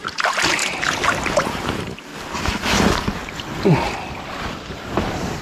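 Water splashing and slopping at the surface of a river as a small brown trout is landed by hand, with irregular knocks and handling noises. A brief low falling sound comes about two-thirds of the way through.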